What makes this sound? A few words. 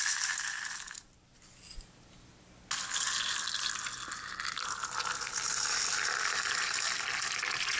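water pouring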